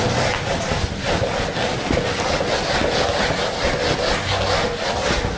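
Whiteboard duster rubbing across a whiteboard in repeated back-and-forth strokes as the board is wiped clean; faint.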